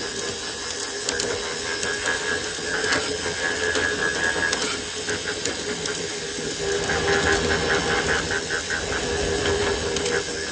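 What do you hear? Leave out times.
G scale model train running along outdoor garden track, heard close up from the train: a steady whirring drive with a held whine, and small clicks from the wheels on the rails.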